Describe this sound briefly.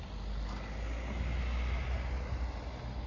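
A car passing by.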